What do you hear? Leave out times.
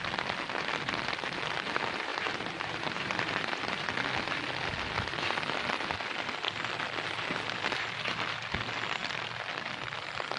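Steady rain falling, an even, dense hiss of drops on the ground and surfaces.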